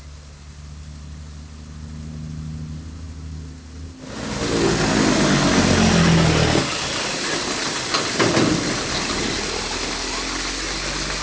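A motor vehicle's engine running with a steady low hum that grows louder. About four seconds in, a loud rushing noise starts suddenly, and the engine note falls in pitch over the next two seconds.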